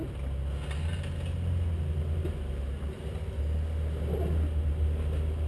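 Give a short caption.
ATV (four-wheeler) engine running at low speed, heard on board, its low drone stepping up and down with the throttle, with scattered clicks and knocks over rough rock.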